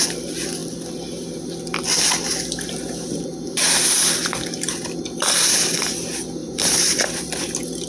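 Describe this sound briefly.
Plastic spoon scooping and pressing through a plate of clumpy cornstarch, making irregular crunches.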